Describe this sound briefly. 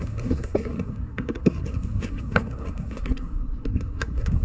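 A clamshell vent and its screws being handled and fitted against a boat's cabin side: irregular small clicks, taps and scrapes of the hardware being worked into place by hand.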